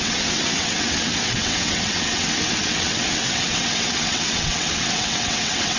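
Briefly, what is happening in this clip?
Steam escaping from a standing steam train in a steady, loud hiss.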